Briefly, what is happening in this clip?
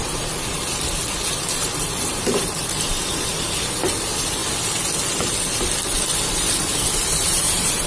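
Sliced potatoes sizzling as they fry in oil in a pan, growing a little louder as they go, with a few light taps and scrapes of a wooden spatula stirring them.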